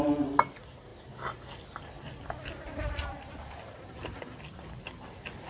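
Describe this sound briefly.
Close-up chewing and mouth noises of people eating a meal by hand, with scattered small clicks and smacks.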